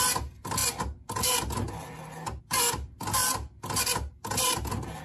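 Commodore 1526 (MPS-802) dot-matrix printer printing a graphic. Its print head rattles across the paper in short passes about twice a second, with brief breaks between them and a quieter stretch near the middle.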